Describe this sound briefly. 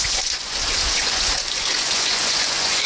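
A goat cropping grass close to the microphone: continuous crackling and rustling of dry grass being torn and chewed, over a steady high hiss.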